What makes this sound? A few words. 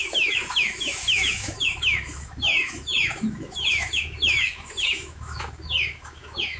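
chicken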